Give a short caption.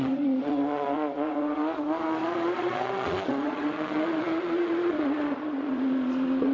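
Porsche 911 GT3 rally cars' flat-six engines at high revs on a stage, across several passes. The engine note climbs through the gears and drops on lifts and downshifts, over and over.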